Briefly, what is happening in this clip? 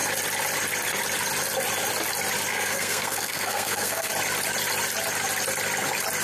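Aquarium water bubbling and trickling steadily from the tank's aeration, a constant stream of rising bubbles breaking at the surface, over a faint steady hum.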